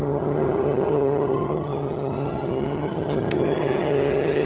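Semi trucks accelerating hard from a standstill under load. A diesel engine's revs climb, fall back about one and a half seconds in as it shifts up, then climb again through the next gear. A thin high whine rises steadily alongside, from the fuel cell truck's electric drive.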